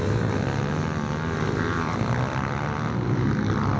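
Several pit bikes racing on a dirt track, their small single-cylinder engines revving up and down and overlapping as riders accelerate through the bends.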